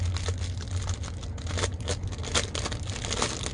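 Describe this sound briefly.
Small plastic bags of diamond-painting drills crinkling and crackling as they are handled, with many quick irregular clicks.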